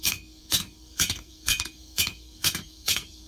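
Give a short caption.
Hand hammer forging a red-hot knife blade of tractor plow steel on a steel anvil block.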